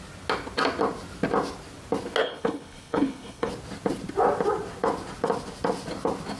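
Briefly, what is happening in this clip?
A hand screwdriver driving the screws of a metal cover plate into a steel switch box: sharp metal clinks and taps, with runs of quick ticking and scraping as the screws turn.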